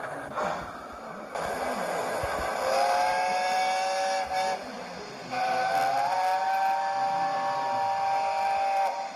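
Sound-fitted model LNER steam locomotive giving two blasts of a multi-note chime whistle: a shorter one about two and a half seconds in, then a longer one that bends up slightly at its start. A steady hiss runs behind both.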